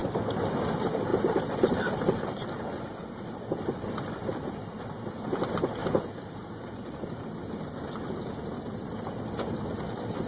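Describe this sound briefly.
Car driving slowly on a gravel road, heard from inside the cabin: steady tyre and road noise with a fine crackle of gravel under the tyres.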